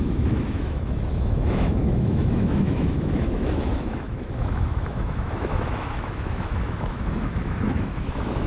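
Wind buffeting the microphone of a camera moving at speed down a snow slope, a steady low rumble mixed with the hiss of snowboards sliding over snow. It swells louder about one and a half seconds in and again near the end.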